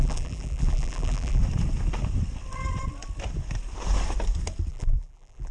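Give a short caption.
Mountain bike ridden fast down a dirt trail, heard from a bike-mounted camera.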